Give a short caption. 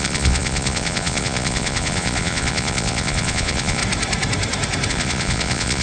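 Military helicopter on the ground with its turbine engines and four-blade main rotor running steadily, a fast, even blade beat throughout.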